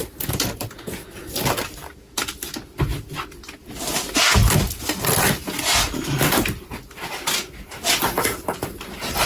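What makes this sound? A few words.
backing film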